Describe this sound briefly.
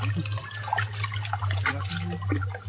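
Water splashing and dripping as wet cast nets are gathered and lifted in shallow water, heard as scattered small splashes and drips.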